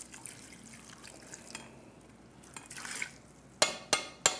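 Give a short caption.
Water poured from a glass measuring cup into a pot of cut cabbage and onions, a faint splashing trickle.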